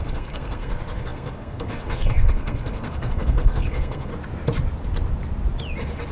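Scratching the latex coating off a scratch-off lottery ticket: quick, repeated rasping strokes across the card.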